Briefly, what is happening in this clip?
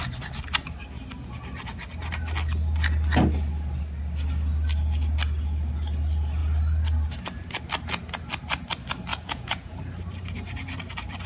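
Small piece of sandpaper scraped back and forth over the burnt electrical contacts of a pressure washer's trigger switch.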